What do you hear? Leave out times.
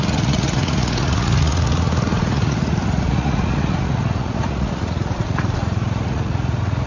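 Small motorcycle engine running steadily while riding, with wind on the microphone.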